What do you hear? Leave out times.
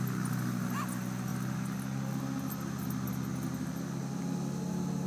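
A motor running steadily, a low drone whose pitch wavers slowly up and down, like an engine idling.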